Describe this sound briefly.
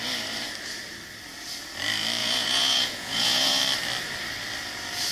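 Dirt bike engines revving up and down as they ride along a trail.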